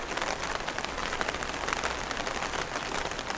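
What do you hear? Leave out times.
Heavy rain falling steadily, a dense hiss made of countless fine drop impacts.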